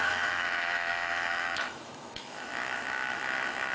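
iSkin battery-powered facial cleansing brush running with a steady motor buzz that stops with a click of its switch a little under two seconds in. After another click it starts again, running more quietly.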